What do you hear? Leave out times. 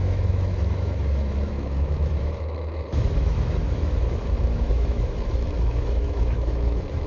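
Traxxas Summit RC truck's electric motor and drivetrain running as it is driven.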